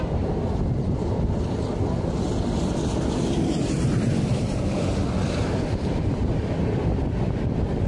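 Wind rush and rumbling running noise of a passenger train at speed, heard from its open doorway, with a horn note cutting off right at the start. Near the end, a train of AC coaches is passing on the next track.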